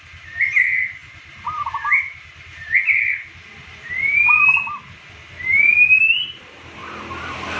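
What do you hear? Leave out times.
Zebra dove (perkutut) cooing.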